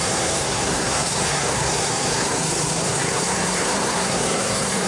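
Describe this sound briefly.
The snow cart's small DOV petrol engine starting after a long lay-up.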